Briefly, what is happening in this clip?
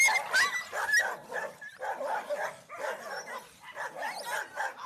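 A group of street dogs fighting.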